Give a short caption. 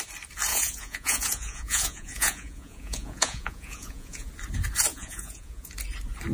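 A cat crunching and chewing a crisp dried fish treat held to its mouth: a long run of sharp, rapid crunches.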